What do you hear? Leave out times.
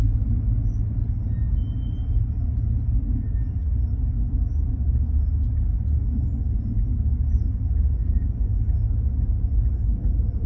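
Vehicle engines idling: a steady low rumble that holds without change.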